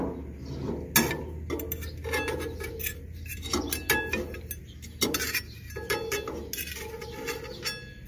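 Metal spatula and fork scraping and clinking against a cast iron waffle iron while prying out a waffle that is a little stuck: a string of sharp metallic clinks and scrapes, some ringing briefly.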